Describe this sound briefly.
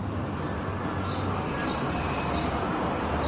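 Boeing 747 freighter passing low on approach with gear down.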